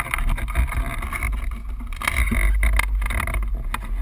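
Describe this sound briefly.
Wind buffeting the microphone of a camera mounted on a hang glider's control frame: a loud, steady low rumble with irregular short knocks.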